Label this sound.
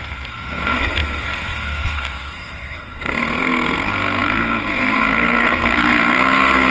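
dirt bike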